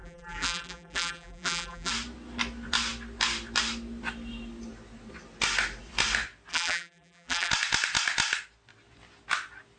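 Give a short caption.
Plastic toy cowboy revolver being clicked.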